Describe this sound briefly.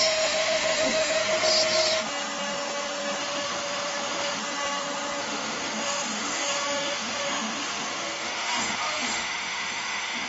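CNC router spindle running with a steady whine while an end mill cuts lettering pockets into an end-grain hardwood board.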